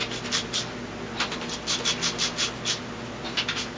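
Light metallic clicks and scratches of a hand tool working on the rocker gear of a Triumph TR6 straight-six engine, with a quick run of clicks in the middle, over a faint steady hum.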